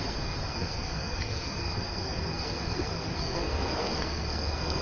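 Crickets chirring steadily in a continuous high-pitched trill, faint, over a low background rumble.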